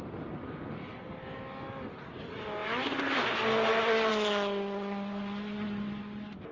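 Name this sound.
rally car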